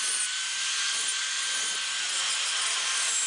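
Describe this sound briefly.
Electric angle grinder running.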